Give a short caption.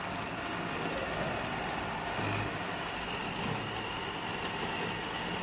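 A Geepas countertop blender motor running steadily, its blades spinning a berry mixture into a swirling liquid juice, with a thin steady high whine over the motor noise.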